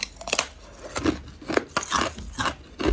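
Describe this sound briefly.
Hard clear ice being bitten and chewed close to the microphone.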